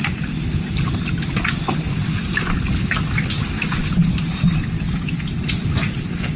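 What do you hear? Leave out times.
Wet squelching and dripping of mud and water as hands dig in the mud for lokan clams.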